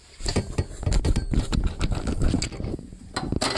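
Handling noise: a quick, irregular run of knocks, clinks and rubbing as the camera is picked up and carried. A louder scraping rustle comes near the end.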